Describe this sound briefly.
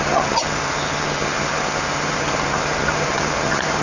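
Steady electrical hum under scattered sharp clicks of a table tennis ball being struck and bouncing.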